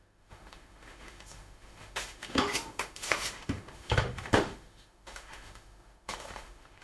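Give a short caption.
Thin plastic food trays and cardboard sleeves being handled: crinkling, rustling and clicking as dim sum packs are slid out of their sleeves and moved about.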